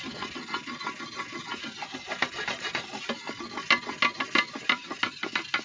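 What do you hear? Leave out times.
A fine whetstone is stroked quickly back and forth along the curved steel blade of an egrek palm-harvesting sickle, a rapid rasping scrape as the edge is honed flat.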